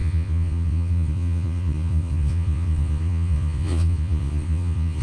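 Low, steady rumble of a Cadillac Escalade's engine as the SUV rolls slowly forward, played back through a television's speakers. A couple of faint clicks come about four and five seconds in.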